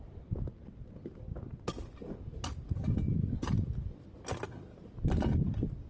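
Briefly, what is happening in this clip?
A metal spade working stony soil: irregular sharp clicks and knocks of the blade and stones striking each other.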